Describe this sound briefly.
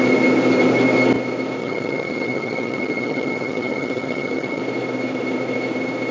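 Metal lathe running, taking a boring cut in the bore of a hard steel gear with a boring bar.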